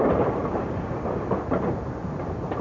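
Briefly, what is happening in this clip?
1922 Peter Witt streetcar rolling along its rails.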